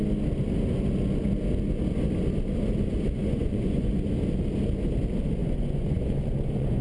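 Subaru BRZ's 2.0-litre flat-four engine running with heavy tyre and road rumble, heard from inside the cabin at speed. The engine note sits lower near the end.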